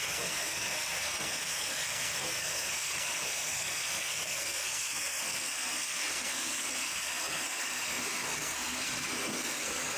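Automatic marker-pen assembly machine with its vibratory bowl feeders running: a steady, even hiss of machinery noise with no distinct strokes.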